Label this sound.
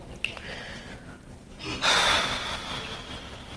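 breath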